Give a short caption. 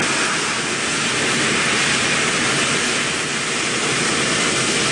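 Mikron VCE800ProX CNC vertical machining centre milling metal.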